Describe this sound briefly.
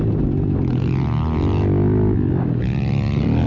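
Several pit-bike engines racing past, their revs rising and falling as the riders work the throttle and gears. After a change of view, one pit bike is heard from on board, revving hard up and down through the corners.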